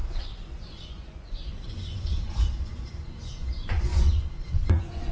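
Engine hoist lowering an engine and transmission onto a wooden pallet: short high squeaks over a low rumble, then two sharp knocks about four and five seconds in as the engine settles onto the pallet.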